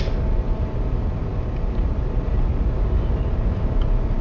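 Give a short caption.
A few small clicks of cable plugs being pushed into the back of a 3D scanner's controller box.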